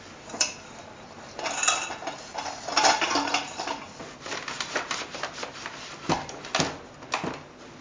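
Ceramic dishes and small kitchen containers clinking and knocking on a counter as they are lifted, set down and wiped around with a cloth. It is a string of light clinks and taps, busiest in the first half, with bits of cloth rubbing between them.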